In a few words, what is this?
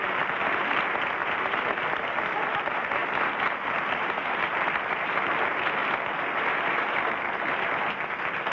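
audience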